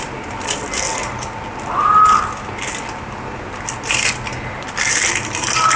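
Aluminium foil crinkling faintly in short rustles as it is folded and pressed by hand around a wrap, with a brief faint tone about one and a half seconds in.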